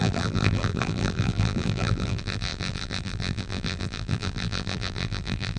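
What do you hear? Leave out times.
Hand file and rubbing strokes on a small brass axle box clamped in a bench vise, filing clearance so the box can rock slightly.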